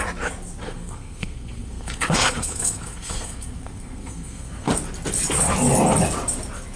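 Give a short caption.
Huskies playing rough together.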